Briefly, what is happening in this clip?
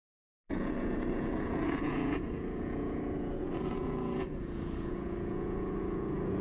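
Camaro SS's 6.2-litre V8 at full throttle, heard from inside the cabin, starting after a brief silence. It climbs in pitch through each gear and drops back at each of several upshifts during a roll race against another car.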